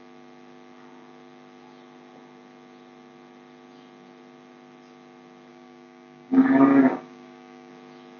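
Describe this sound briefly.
Steady electrical mains hum made of several level tones.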